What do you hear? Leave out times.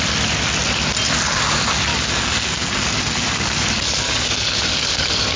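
Chicken leg pieces and whole tomatoes sizzling in hot ghee in a karahi, a steady frying hiss.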